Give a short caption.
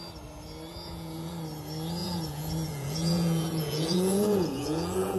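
Electric RC aerobatic plane's motor and propeller running, its pitch wavering with the throttle as it grows louder.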